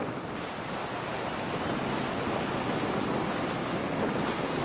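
Steady rush of wind on the microphone mixed with sea water rushing past a moving boat.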